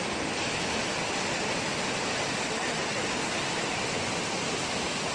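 Waterfall cascading over granite rock: a steady, even rush of falling water.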